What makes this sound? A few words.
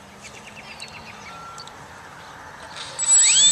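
RC plane motor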